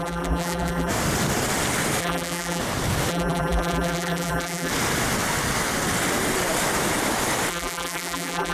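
Surf breaking and washing over the jetty's granite rocks, a steady rushing of waves, with wind buffeting the microphone.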